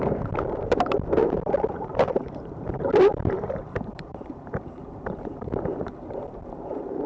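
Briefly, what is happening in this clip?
Muffled underwater gurgling and sloshing, heard through a submerged camera housing, with irregular sharp clicks and knocks.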